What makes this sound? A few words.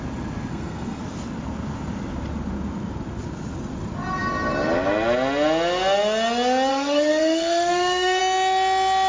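civil defense siren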